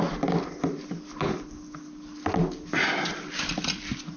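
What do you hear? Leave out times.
A large air filter element being worked into its housing on a tractor: rubbing and scraping as it slides in.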